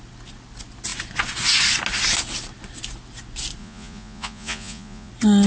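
Paper and plastic packaging being handled in spurts, soft rustling and crinkling with small clicks, as a printed inventory sheet is sorted through. Near the end a short hummed voice sound.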